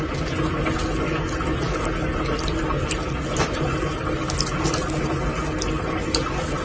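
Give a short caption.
Water running from a tap into a bathroom sink, a steady stream with faint drips and splashes.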